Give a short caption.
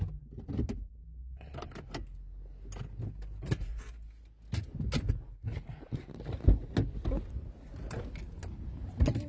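Someone shutting off a parked car and getting out.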